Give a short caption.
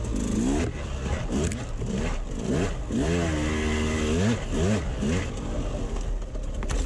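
KTM 200 XC-W two-stroke dirt bike engine being ridden hard, its note rising and falling over and over with throttle and gear changes, with occasional knocks from the trail.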